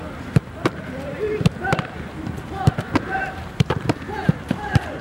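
A rapid, irregular series of sharp thuds, a dozen or so, of footballs being kicked and smacking into goalkeeper gloves. Voices call out in the background between them.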